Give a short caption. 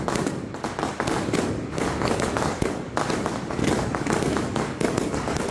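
Fireworks going off in a dense, unbroken run of overlapping bangs and crackling.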